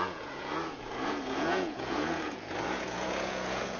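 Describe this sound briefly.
Engines of two large radio-controlled aerobatic model planes flying together, their pitch rising and falling over and over as they throttle up and down and sweep past.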